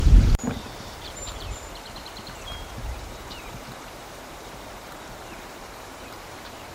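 A low rumble on the microphone cuts off abruptly about half a second in. Faint bird calls follow over quiet marsh ambience: scattered high chirps, a quick trill and a few short falling notes.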